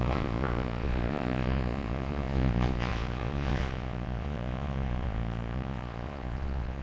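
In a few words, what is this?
garbage truck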